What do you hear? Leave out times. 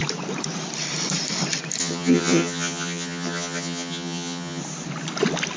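A hooked rainbow trout splashing and thrashing at the water surface while being played on a fly rod, with scattered small clicks and gurgles.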